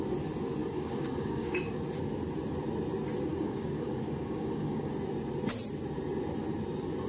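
A single sharp hammer blow, about five and a half seconds in, on a steel maker's mark stamp held against the red-hot railroad spike blade on the anvil, stamping the mark into the hot steel. A steady low rushing noise runs underneath.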